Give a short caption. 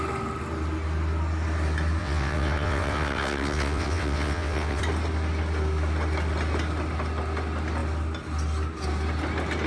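Kobelco SK60-2 mini excavator's diesel engine running with a steady low drone while the machine swings its upper structure and works its boom and arm.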